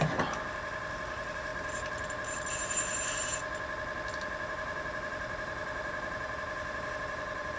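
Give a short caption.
Ice-fishing rod and spinning reel being handled and reeled: faint scratchy squeaks and scrapes.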